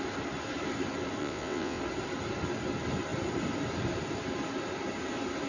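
Twin-engine wide-body jet airliner's engines running with a steady rumble and a faint steady whine as it moves slowly on the runway.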